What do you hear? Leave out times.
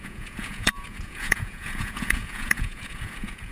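Mountain bike riding down a dirt forest trail, recorded on a GoPro: a steady rough rush of tyre and riding noise with frequent sharp clicks and knocks as the bike goes over bumps and roots.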